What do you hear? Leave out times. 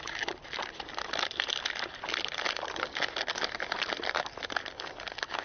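Wrapper of a combat-ration chocolate bar crinkling as it is opened and handled.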